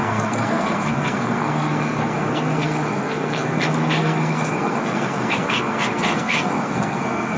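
Pug puppy panting and snuffling faintly, with a scatter of short light ticks in the second half.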